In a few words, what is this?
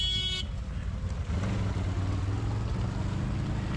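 ATV engine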